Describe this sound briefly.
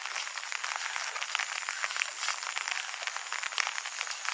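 Steady rain falling, a dense crackling patter of many small drops.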